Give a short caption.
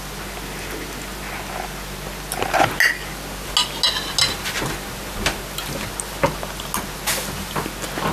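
Metal spoon and fork clinking and scraping against a bowl as rice, cabbage and hot dog are scooped up, in irregular clusters of sharp clicks, with chewing in between.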